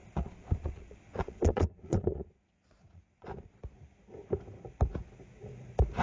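Irregular knocks, bumps and rustles of handling and movement, with a brief dead gap about two and a half seconds in and a busier run of knocks near the end.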